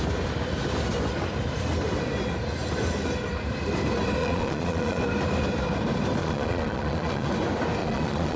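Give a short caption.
Covered hopper cars of a freight train rolling past at speed: a continuous rumble with regular clicks of the wheels over the rail joints, and thin steady ringing tones above it.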